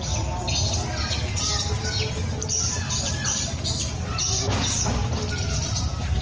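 Small birds chirping in quick repeated bursts, with a sharp click about four and a half seconds in.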